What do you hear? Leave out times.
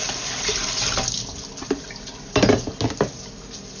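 A kitchen tap running in spells as cubed squash is rinsed in a plastic colander, with a few knocks.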